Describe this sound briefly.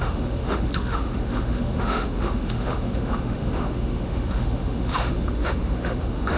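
A person chewing and crunching a mouthful of shredded cucumber salad with noodles, with scattered short clicks of a metal fork and spoon against the plate, over a steady low hum.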